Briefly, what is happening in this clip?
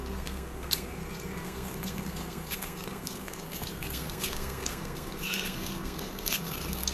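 Kittens crunching and chewing dry kibble from a plate: a scatter of small, faint crunches and clicks over a steady low hum.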